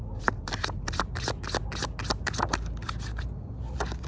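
A deck of divination cards being shuffled by hand: a quick run of soft card clicks and flicks that starts about half a second in and stops shortly before the end.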